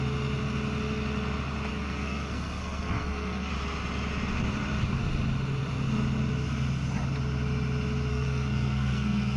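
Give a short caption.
Diesel engine of a Doosan 140W wheeled excavator running steadily as it digs, getting louder at intervals as the hydraulics take load. A few short knocks stand out over the engine.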